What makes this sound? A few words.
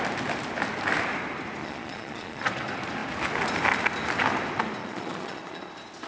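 chains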